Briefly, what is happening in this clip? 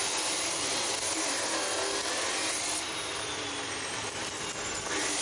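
Abrasive chop saw cutting steel flat bar: the disc grinds through the metal with a harsh, high hiss in several separate cuts. The motor's pitch sags under load and recovers between cuts.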